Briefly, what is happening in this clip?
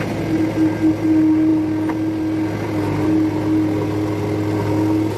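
JCB 3DX backhoe loader's diesel engine running steadily under work as it digs and loads soil, with scattered short clanks and knocks from the bucket and arm.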